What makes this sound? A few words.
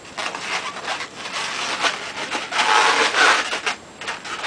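balloons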